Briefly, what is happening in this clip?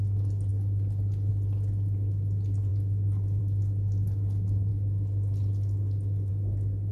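A steady low hum, with faint scattered pops from thick chili con carne simmering in a pan.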